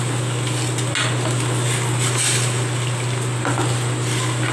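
Steel ladle stirring jaggery syrup in a stainless steel pan, scraping round and knocking against the pan four times, about a second and a quarter apart. A steady low hum and a faint hiss sit underneath.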